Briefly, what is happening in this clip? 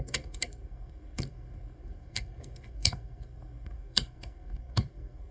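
Sharp, irregular clicks and taps of a plastic spudger and metal tweezers on an iPhone 14 Pro's frame and logic board as flex-cable connectors are prised off and parts lifted out.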